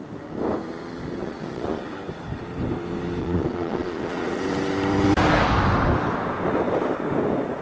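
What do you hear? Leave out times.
Several vehicles passing one after another on a highway. An engine note climbs as the first one approaches.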